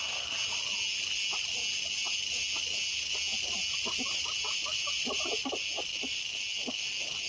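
Steady, high-pitched insect chorus, with scattered light clicks and taps, thickest about three and a half to five and a half seconds in.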